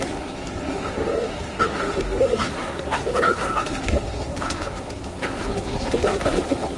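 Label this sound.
pigeon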